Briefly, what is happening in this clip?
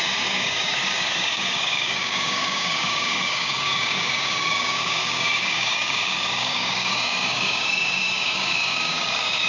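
Handheld electric polisher with a buffing wheel running steadily as it polishes a flatbed truck's metal side rail: a continuous high motor whine whose pitch wavers slightly as the wheel is pressed and moved along the metal.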